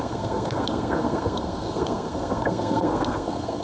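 Muffled underwater ambience from a submerged camera: a steady, low rushing of moving water with scattered faint clicks.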